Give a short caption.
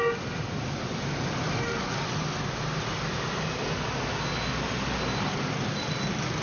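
Dense street traffic of motorbikes and scooters running past.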